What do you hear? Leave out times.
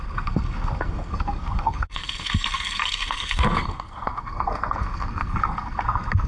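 Muffled underwater noise of water moving past a spearfisher's camera, changing abruptly at several cuts.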